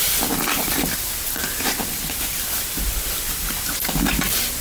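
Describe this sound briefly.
Hands pressing and patting glittery slime on a wooden floor.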